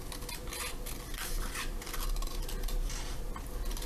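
Scissors snipping through a piece of printed paper: a run of small, faint cuts with one sharper snip about one and a half seconds in.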